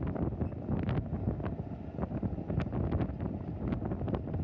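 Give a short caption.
Wind rushing over the microphone at the open window of a moving railway coach, over the steady running noise of the coach's wheels on the track, with scattered light clicks.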